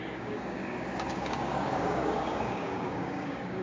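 A road vehicle passing close by, its noise building to a peak about halfway through and then fading, with faint chanting underneath.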